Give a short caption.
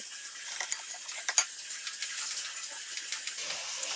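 Wire whisk stirring thick chocolate syrup in a stainless steel wok, a wet stirring sound with occasional clicks of the whisk against the metal, over a steady hiss.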